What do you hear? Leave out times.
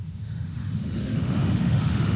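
Jet airliner's engines: a faint whine falling in pitch.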